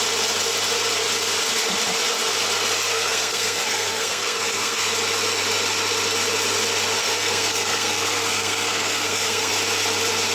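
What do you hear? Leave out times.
Bosch kitchen machine's blender attachment grinding peanuts into a coarse meal.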